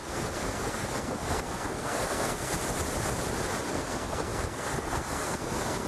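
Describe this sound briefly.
Storm surf breaking and surging against a sea wall, a loud, continuous rush of water with wind buffeting the microphone.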